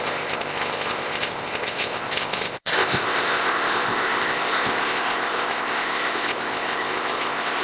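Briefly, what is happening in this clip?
Heavy diesel engine of a truck-mounted tub hay grinder running steadily as it grinds round bales.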